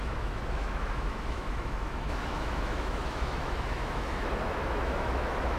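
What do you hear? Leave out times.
Steady low rumble and hiss of wind buffeting the microphone, with no distinct events.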